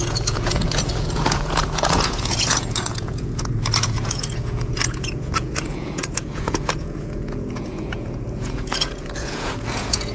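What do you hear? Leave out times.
Steel foothold trap and its chain clinking and rattling as it is handled and set by gloved hands, with many scattered metallic clicks and knocks.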